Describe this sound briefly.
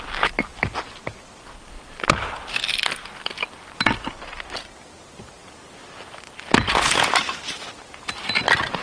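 A small vintage axe chopping and splitting wood for kindling: several sharp chops into the wood.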